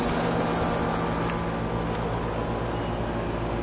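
A steady mechanical hum with several low tones holding level throughout, as from a running motor or engine.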